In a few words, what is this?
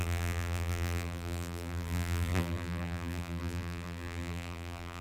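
tractor engine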